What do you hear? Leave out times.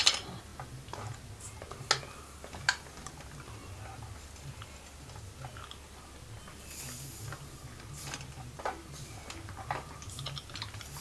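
Plastic clicking and knocking from a pneumatic Lego Technic garbage truck's rear compactor at work, as the packer sweeps scraps of foil and paper into the body. Irregular sharp clicks over a low hum.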